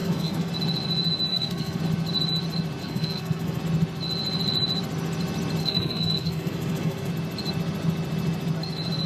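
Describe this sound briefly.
Helicopter in flight: a steady low drone of the rotor and engine, with a thin high whine that comes and goes several times.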